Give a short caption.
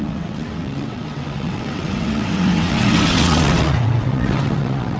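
Street traffic: a steady low engine hum.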